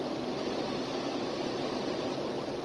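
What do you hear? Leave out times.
Steady rushing air noise of an indoor shooting range's ventilation, with no gunshots.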